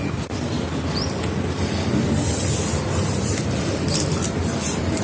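Plastic basket-weaving wire rustling and scratching as it is handled and woven, in faint irregular bursts over a steady low hum.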